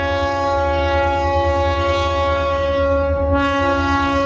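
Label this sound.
freight train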